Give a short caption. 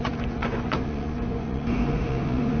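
A few light clicks and taps as a clear acrylic stamp block is inked on an ink pad and handled, over a steady low hum.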